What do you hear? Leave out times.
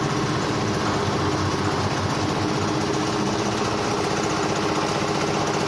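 The red stationary engine that belt-drives a 350-litre concrete pan mixer, running steadily.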